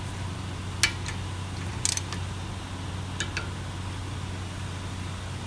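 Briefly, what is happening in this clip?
Scattered sharp metallic clicks from a click-type torque wrench being set and used to tighten the front brake caliper bolts.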